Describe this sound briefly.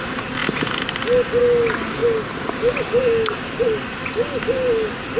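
A bird cooing faintly: a three-note phrase, short, long and falling.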